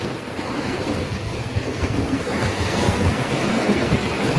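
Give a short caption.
Sea waves washing against a rocky shoreline, with wind buffeting the microphone.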